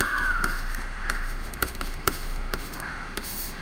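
A few short, harsh, faint cawing calls of a bird in the background, with light ticks of a stylus writing on a tablet and a steady low electrical hum.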